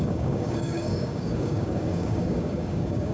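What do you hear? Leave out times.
Passenger train rolling along the track, heard from beside the carriage, with a steady rumble of wheels on rails.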